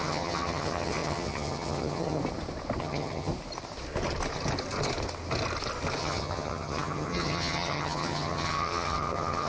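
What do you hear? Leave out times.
Homemade electric Honda CR dirt bike ridden down a rough forest trail: the electric motor whines, rising and falling in pitch with the throttle, several times. Under it run a steady rush of riding noise and frequent knocks and rattles as the bike goes over roots and rocks.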